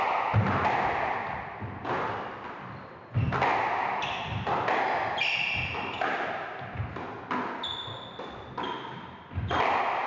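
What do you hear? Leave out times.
Squash rally.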